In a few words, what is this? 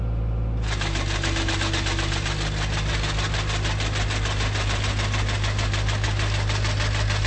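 sickle bar mower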